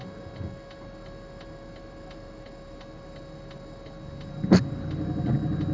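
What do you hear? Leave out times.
Windshield wipers on an intermittent setting.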